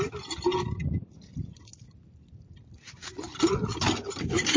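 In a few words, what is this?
hand pump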